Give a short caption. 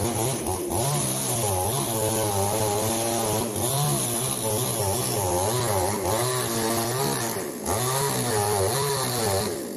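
Chainsaw engine running under throttle, its pitch wavering up and down as it works.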